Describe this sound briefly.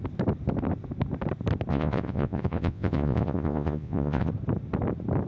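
Wind buffeting the microphone on the open deck of a moving boat, in rapid, irregular gusts over a steady low rumble.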